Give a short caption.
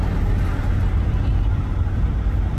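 Steady road and wind noise from inside a vehicle moving at highway speed: a loud, even low rumble with no break.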